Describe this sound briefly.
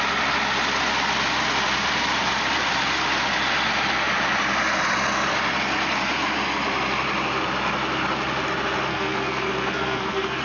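Shibaura V52F tractor's four-cylinder diesel engine running steadily under load as it drives a rear rotary tiller through wet paddy soil.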